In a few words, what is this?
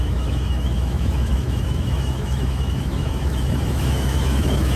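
rail cart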